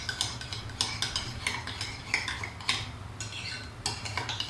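Metal spoon stirring yogurt in a ceramic bowl, clinking against the bowl's sides in quick, irregular taps.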